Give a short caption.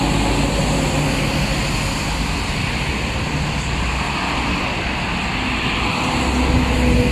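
Steady traffic on a busy multi-lane road: cars and box trucks passing close by, a continuous mix of engine rumble and tyre noise that swells several times as vehicles go past.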